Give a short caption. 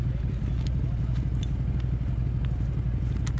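Off-road vehicle engine running steadily at an unchanging speed, with a few short sharp clicks over it.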